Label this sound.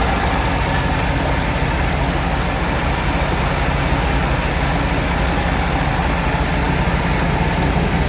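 truck engine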